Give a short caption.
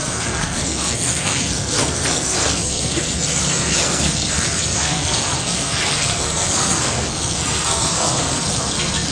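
Water running steadily from a tap or sprayer onto a dog in a bathing tub during a wash.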